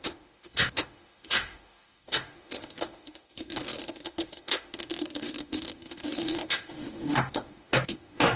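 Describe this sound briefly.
Small magnetic balls clicking and snapping together as they are pulled apart and stacked by hand, with stretches of dense rattling where many balls roll and rub against one another at once.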